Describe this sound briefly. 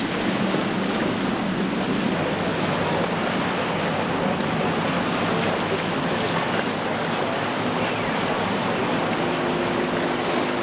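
Outboard motorboats running through rough inlet chop.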